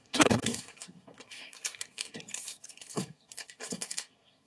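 Paper being handled: irregular rustling and light clicks, with a louder rustle about half a second in.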